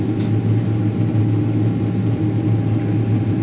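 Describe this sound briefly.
Boeing 777-200ER cabin noise on descent: the steady drone of the engines and rushing air, heard at a window seat in the forward cabin.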